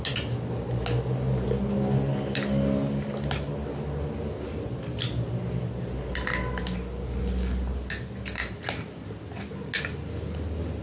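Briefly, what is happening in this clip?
Metal spoon clicking and scraping against a small glass bowl while fruit salad with Nutella is stirred and eaten, with soft chewing.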